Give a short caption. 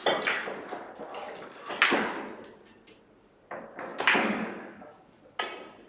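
Several sharp clacks of Russian pyramid billiard balls being struck and colliding, each ringing on briefly in a large, echoing hall.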